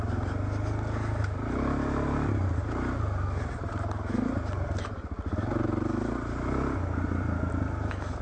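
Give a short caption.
Suzuki DR-Z400S single-cylinder four-stroke engine pulling along a dirt trail, the revs rising and falling again and again with the throttle.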